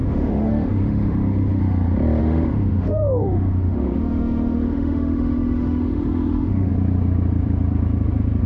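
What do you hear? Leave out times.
Suzuki DR-Z400S's single-cylinder four-stroke engine running while the bike is ridden.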